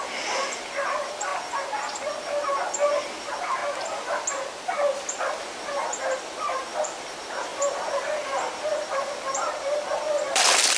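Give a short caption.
Pack of rabbit dogs barking and yipping faintly as they run a rabbit through the brush, many short calls overlapping.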